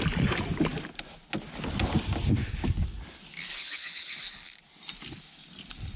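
Rock anchor in a net bag going over the side of a Royalex canoe, with scattered knocks of gear and rope against the hull, then a short hiss about three and a half seconds in.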